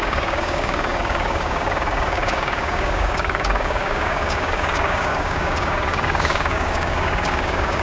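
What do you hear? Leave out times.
Steady engine drone with a deep low rumble under an even hiss, from a motor vehicle or aircraft accompanying the ski race. A few faint clicks sound through it.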